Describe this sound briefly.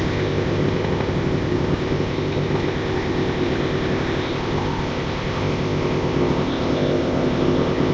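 Motorcycle engine heard from the rider's seat while riding in traffic.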